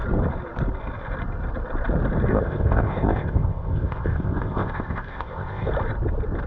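Wind buffeting the microphone over the steady rumble of a mountain bike riding through wet, sticky mud.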